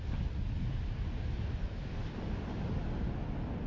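Surf breaking on a sand beach, a steady wash of waves, with wind buffeting the microphone in an uneven low rumble.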